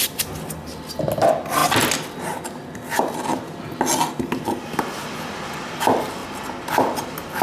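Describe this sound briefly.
Kitchen knife slicing raw potatoes on a wooden cutting board.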